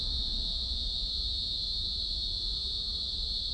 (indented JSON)
{
  "title": "cicada and aeroplane drone",
  "date": "2010-12-10 12:27:00",
  "description": "captured for (un)pleasant over drones",
  "latitude": "-33.91",
  "longitude": "151.16",
  "altitude": "13",
  "timezone": "Australia/Sydney"
}